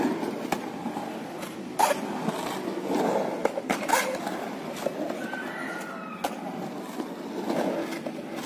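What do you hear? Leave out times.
Skateboard rolling on a mini ramp, wheels rumbling, with several sharp clacks of the board and trucks striking the ramp.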